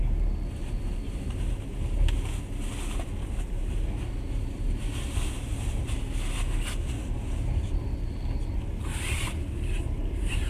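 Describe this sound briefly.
Passenger train running at speed, heard from inside the carriage: a steady low rumble of wheels on rails with a hiss above it and a few short clatters.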